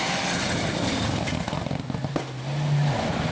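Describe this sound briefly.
Rally car engine driven hard on a gravel forest stage, its pitch swinging rapidly up and down through revving, gear changes and lifts for corners as the car passes.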